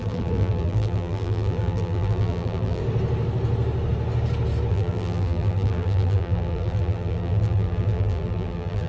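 Semi truck's diesel engine running, heard from inside the cab as a steady low rumble while the truck rolls slowly.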